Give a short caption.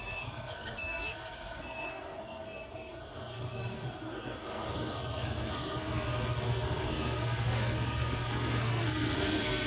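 Long freight train of autorack cars rolling past, with steady wheel and rail noise.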